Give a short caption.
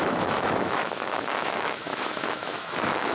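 Wind rushing over the microphone of a moving Ski-Doo snowmobile, with the sled's running noise underneath.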